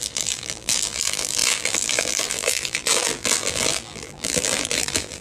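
Foil wrapper of a 2022 Bowman baseball card pack crinkling and tearing as it is ripped open by hand. It makes a quick, irregular run of crackles.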